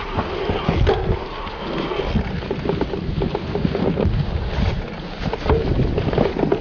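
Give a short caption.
Mountain bike riding down a rocky dirt singletrack: tyres rolling over dirt and stones with a steady low rumble of wind on the microphone, broken by scattered sharp knocks and rattles from the bike hitting rocks.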